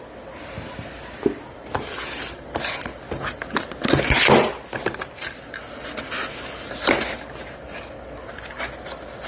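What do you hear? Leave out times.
Paperboard packaging being handled and opened by hand: box flaps pulled open and paper wrapping rustling and tearing, with scattered sharp clicks and knocks.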